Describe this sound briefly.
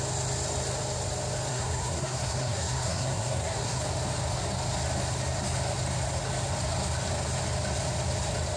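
A diesel-hauled freight train passing close by.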